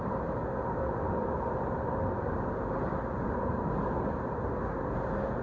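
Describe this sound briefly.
A Tide light rail car, a Siemens S70, running at speed, heard from inside the car.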